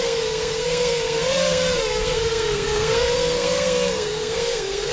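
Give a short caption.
FPV racing quadcopter's brushless motors and propellers whining, the pitch rising and falling constantly as the throttle is worked in low, swooping flight.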